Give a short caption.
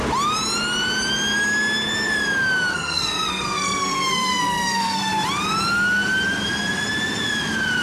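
A Mercedes-Benz fire engine's diesel engine running and pulling away, growing louder.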